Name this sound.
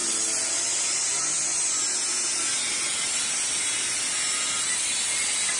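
power tool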